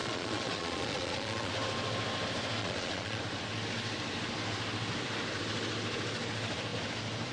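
Loaded grain hopper wagons rolling past at speed, steel wheels clattering and rumbling on the rails, over a steady low drone from the train's diesel-electric locomotives just ahead. The sound eases slightly as the train goes by.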